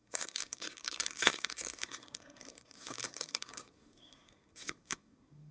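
Foil wrapper of a Pokémon trading card booster pack crinkling and tearing as the pack is opened and the cards are pulled out, for about the first three and a half seconds. Then a few sharp clicks and a rustle as the cards are handled.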